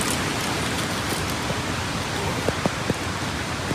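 Steady rushing of water from a nearby waterfall, an even hiss with a few faint clicks a little past the middle.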